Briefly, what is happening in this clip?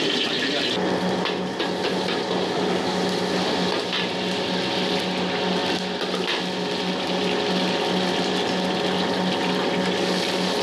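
Food frying in a wok over a charcoal stove, with a steady sizzle and a metal ladle knocking against the wok now and then.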